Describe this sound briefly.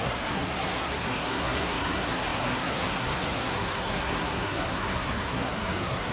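Waterfall cascading over rock: a steady, unbroken rush of falling water.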